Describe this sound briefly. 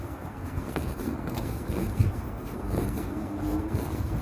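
Handling noise from a phone carried by a walking person: continuous rubbing and rustling on the microphone, with a few irregular low thumps.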